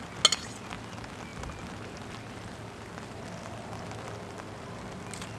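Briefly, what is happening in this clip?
Steady patter of rain on a tarp overhead, with metal tongs clinking against the cooking pot and plate a few times.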